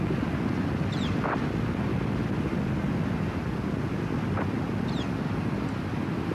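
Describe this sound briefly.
Steady low rumble of Space Shuttle Columbia's solid rocket boosters and main engines heard from the ground, fading slowly as the shuttle climbs away, with a few faint clicks.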